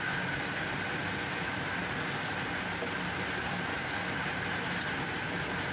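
Steady mechanical hum with a faint high whine, as of a kitchen fan or gas burner, while thick rice porridge simmers and is stirred with a wooden spatula.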